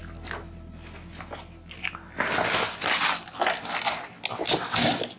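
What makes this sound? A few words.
packaging wrap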